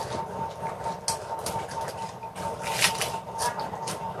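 Crisp crunching and chewing of raw pak choy leaves and stems: irregular crunches, a few of them sharper and louder around the middle.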